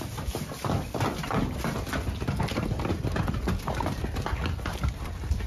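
Hooves of a horse and a small pony clip-clopping in an irregular clatter as they walk and trot out of the stable.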